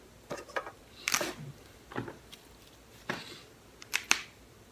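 Scattered light clicks and rustles of hands handling a plastic art marker, with two sharp clicks close together about four seconds in.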